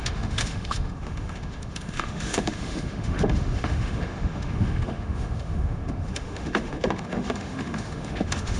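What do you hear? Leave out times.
Wind on the microphone and water lapping against a plastic kayak hull at sea: a steady low rumble with scattered small knocks and splashes.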